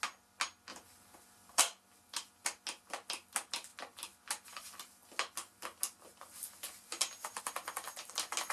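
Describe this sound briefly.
Impact socket being pushed onto and pulled off the pin detent anvil of a DeWalt DCF899 impact wrench again and again: a string of sharp metal clicks and knocks as the socket seats and the detent pin catches and releases.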